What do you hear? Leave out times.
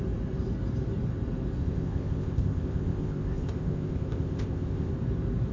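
Steady cabin noise of an Airbus A321neo on its descent, heard from a window seat by the wing: a dense, even rumble of airflow and its Pratt & Whitney PW1100G geared turbofan engines.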